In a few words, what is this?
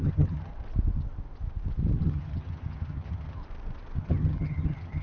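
wind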